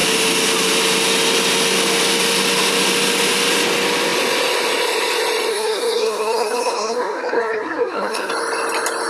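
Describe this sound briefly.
Engine and road noise heard from inside a moving bus: a steady drone with a whine that slowly rises in pitch, over rushing wind and tyre hiss through the open window.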